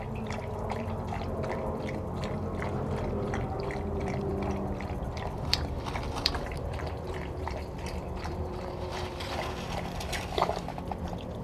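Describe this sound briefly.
Shiba Inu lapping water from a stainless steel bowl: a quick, continuous run of wet laps over a steady low hum.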